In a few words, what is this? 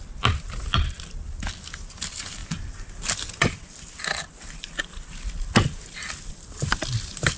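tool strikes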